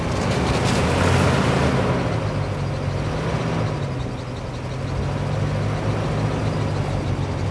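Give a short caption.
Nissan Patrol's TB48 4.8-litre straight-six petrol engine pulling through deep snow.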